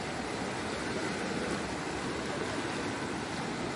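River water rushing, a steady even noise with no breaks.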